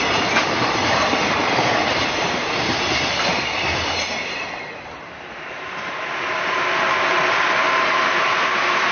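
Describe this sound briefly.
An electric locomotive hauling a long container freight train approaches, growing louder, and passes with a fast run of wheel clicks over the rail joints.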